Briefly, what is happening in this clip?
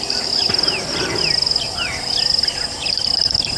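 Waterhole bush ambience: a steady high-pitched insect trill with many short bird and frog calls over it.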